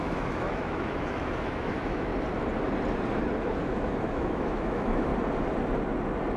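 Jet airliner engines running at taxi power, a steady, loud rushing noise that holds even throughout.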